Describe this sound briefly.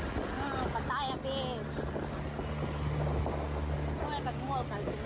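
Road noise while riding along a road: wind rushing over the microphone and traffic.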